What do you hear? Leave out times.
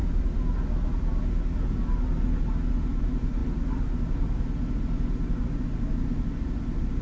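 Diesel multiple-unit railcar of the Taiwan Railways DRC1000 series, its underfloor diesel engine running under power as the train pulls away from a stop and gathers speed. It is heard from inside the car as a steady low rumble.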